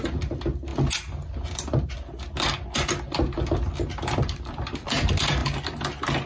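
Stampin' Cut & Emboss die-cutting machine being hand-cranked, feeding a die and its cutting plates through the rollers: an irregular run of clicks and knocks, with one louder knock about five seconds in.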